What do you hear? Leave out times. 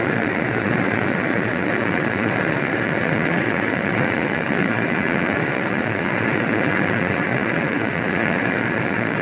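Preet 987 combine harvester cutting wheat: engine and harvesting machinery running steadily under load.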